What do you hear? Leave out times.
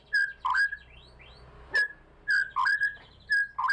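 White-rumped shama (murai batu) singing. Short falling whistles come in groups of two to four.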